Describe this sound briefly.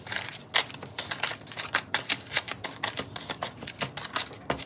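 Paper banknotes being handled and sorted by hand: an irregular run of crisp rustles, flicks and soft slaps as bills are picked up, flipped through and laid down on a hard tabletop.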